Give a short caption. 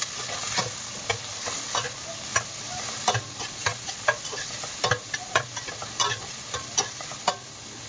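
Shrimp frying in hot oil in a stainless steel pot, a steady sizzle, with sliced onion and garlic frying in with them later on. They are stirred with a utensil that clicks and scrapes against the metal pot.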